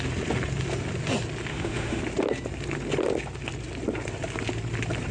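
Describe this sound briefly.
Bicycle tyres rolling over a loose gravel and rock track, a steady rough rumble.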